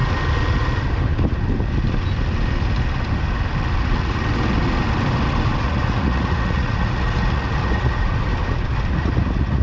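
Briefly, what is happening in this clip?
Motorcycle engine of a Philippine tricycle (motorcycle with sidecar) running steadily while riding, heard from the sidecar, mixed with wind and road noise.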